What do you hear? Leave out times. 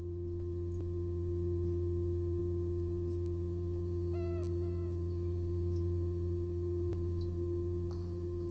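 A steady drone of sustained low tones fades in from silence.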